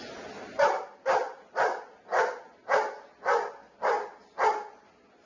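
Golden retriever barking eight times at an even pace, a little under two barks a second, counting out the answer to seven plus one.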